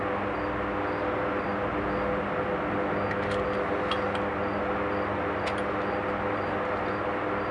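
A steady machine hum, with a faint high-pitched tick repeating about twice a second and a few light clicks midway.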